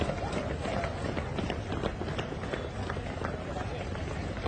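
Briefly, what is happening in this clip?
Many feet pounding on a paved street as a column of uniformed police runs in formation, with voices in the background.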